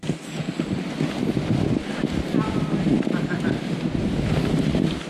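Noise of a fat bike being ridden on a snowy trail: wind rushing over the handlebar camera's microphone, mixed with the crackly crunch of the wide tyres in the snow and rattles from the bike. It starts abruptly a moment in.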